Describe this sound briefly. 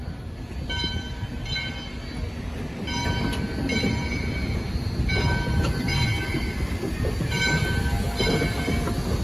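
A passenger train's coaches rolling past close by.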